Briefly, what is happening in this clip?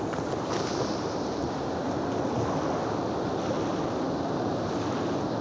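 Ocean surf: large waves breaking on the shore, a steady rushing noise.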